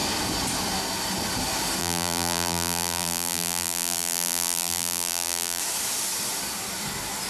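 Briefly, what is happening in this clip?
Steam-hauled train running, heard from an open carriage window behind GWR 4575-class 2-6-2 Prairie tank 5521.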